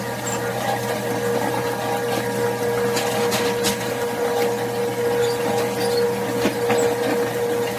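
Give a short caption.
Electric motor and conveyor of an automatic rice-seedling tray sowing machine running with a steady hum, with a few faint clicks from the mechanism.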